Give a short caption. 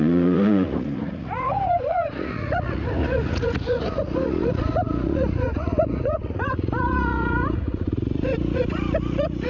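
Yamaha dirt bike engine under way, its pitch rising and falling with the throttle and gear changes.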